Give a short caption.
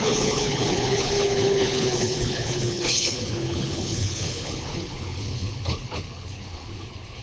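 Red Meitetsu electric trains running past, wheels clattering over the rail joints.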